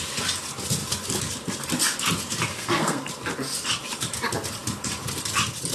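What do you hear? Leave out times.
A tiny Chihuahua and a Maltese play-fighting: scuffling and quick ticking of claws on a hard floor, mixed with brief dog vocal sounds.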